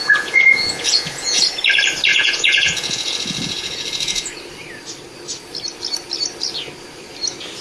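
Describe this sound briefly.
Several songbirds singing.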